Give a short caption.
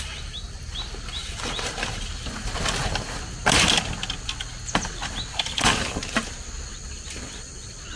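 Irregular sharp snaps and rustles as taro plants are picked by hand.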